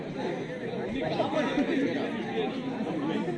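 Many voices of spectators and players talking over one another at once, a steady babble of chatter with no single voice standing out.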